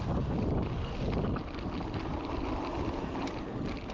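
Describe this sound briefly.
Wind rushing over a GoPro microphone as a mountain bike speeds down a dirt trail, with the tyres rolling over dirt and gravel and the bike knocking and clattering over bumps.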